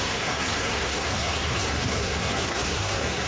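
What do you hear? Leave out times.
Light rain falling steadily, an even hiss.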